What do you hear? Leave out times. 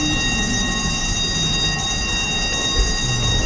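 Chamber division bells ringing steadily without a break, the signal that a division vote has been called. Faint murmur and movement sit underneath.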